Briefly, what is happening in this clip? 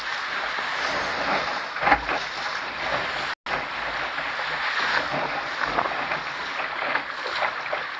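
Water rushing and splashing against the hull of a Contender sailing dinghy under way, with wind buffeting the microphone.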